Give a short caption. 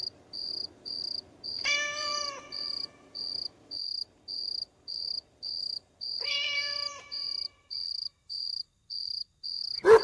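Night outdoor ambience.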